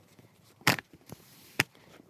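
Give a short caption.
Sped-up handling noise: scattered sharp clicks, rubs and rustles as hands working felt and a needle brush and bump against the phone's microphone.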